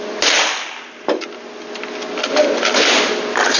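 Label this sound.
rifle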